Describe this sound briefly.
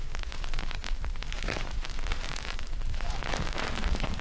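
Record surface noise from a played flexi-disc after the program has ended: scattered clicks and pops over a faint hiss and a low steady hum.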